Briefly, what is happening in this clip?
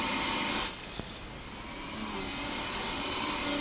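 Small half-horsepower CNC lathe running as a carbide grooving insert cuts a profile into a brass fitting: a steady machine hum with several fixed tones.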